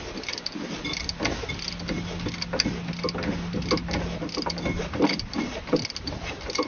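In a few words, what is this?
ratchet wrench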